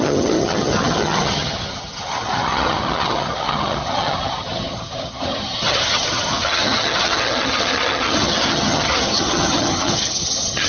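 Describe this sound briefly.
Garden hose spraying water onto a fabric-covered light airplane, a steady hiss of spray and water spattering on the wing and fuselage.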